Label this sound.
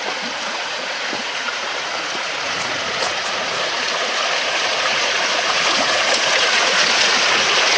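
stream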